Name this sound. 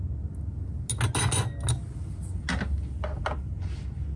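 test tube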